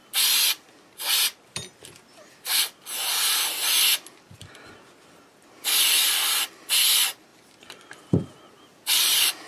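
Aerosol can of Rem Oil light lubricant spraying in about seven short bursts of hiss as shotgun parts are lubed. A few sharp knocks come between the bursts, the loudest about three-quarters of the way through.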